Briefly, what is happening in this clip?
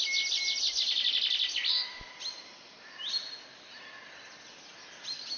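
Several songbirds chirping and trilling, with quick runs of repeated high notes.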